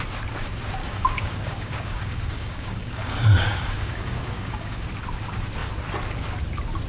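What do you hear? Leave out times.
Shower water running and spattering, with scattered drips and small ticks.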